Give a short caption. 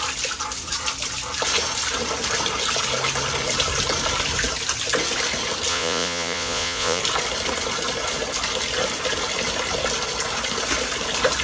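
Water running from a garden hose into a dog's water bowl, a steady rush of water.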